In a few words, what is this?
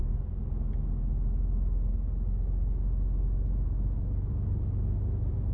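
truck engine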